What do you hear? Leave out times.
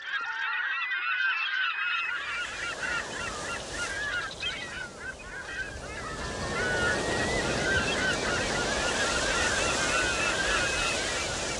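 A flock of birds calling together in a busy, overlapping chatter of squawks, over surf and wind. The surf swells and fades in waves.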